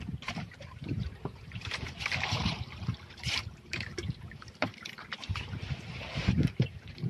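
Gusty wind on the microphone aboard a wooden fishing boat, with irregular low rumbling, a stretch of hissing water noise about two seconds in, and a few sharp knocks.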